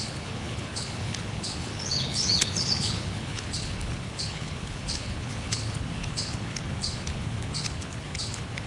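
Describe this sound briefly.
Domestic cat chewing a chipmunk.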